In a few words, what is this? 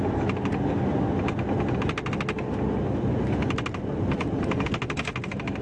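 traffic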